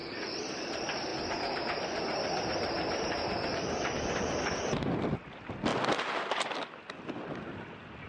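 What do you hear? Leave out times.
Gale-force wind of about 70 mph howling and buffeting the microphone in surging gusts.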